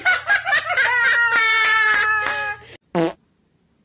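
A long, loud fart with a rapid flutter, squeaky and held at a steady pitch for over a second before it stops about three seconds in. A short second burst with a falling pitch follows right after it.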